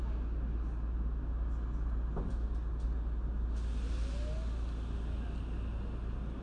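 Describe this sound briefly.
Running noise inside a Tokyo Metro 02 series subway car: a steady, loud low rumble of the wheels on the rails.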